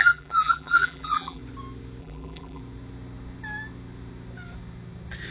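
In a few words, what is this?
baby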